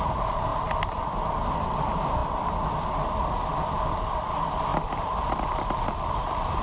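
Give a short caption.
Steady rushing wind and road noise on a bike-mounted camera, with a road bike riding fast on asphalt at about 29 mph.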